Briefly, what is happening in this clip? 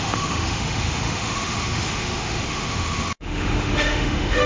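Steady engine and road noise of a vehicle in traffic, in short clips joined by abrupt cuts.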